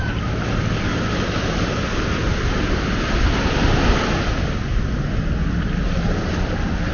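Sea surf washing onto a beach, swelling about halfway through and then drawing back, with wind rumbling on the microphone.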